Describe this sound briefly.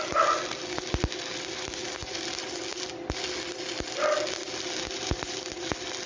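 Stick (shielded metal arc) welding arc running a vertical-up bead, a steady crackle and sizzle with frequent sharp pops over a steady hum.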